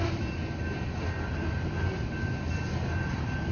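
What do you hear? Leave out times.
Freight train of loaded tank cars rolling past a grade crossing, wheels running on the rails.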